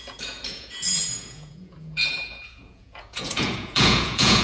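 Oil drain plug on a ZAZ-968M's engine sump being unscrewed by hand with light metallic clinks; near the end the plug comes free and the warmed-up old engine oil gushes into a waste-oil collector, splashing and glugging loudly in a regular pulse.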